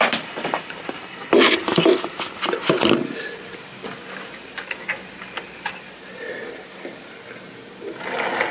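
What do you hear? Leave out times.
Model railway train running past: its small electric motor whirring and wheels clattering on the track, swelling as it comes near.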